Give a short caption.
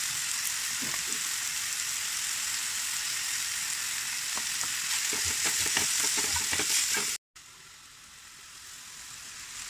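Chopped onions sizzling as they fry in oil in a non-stick frying pan, with now and then a knock of the spatula against the pan.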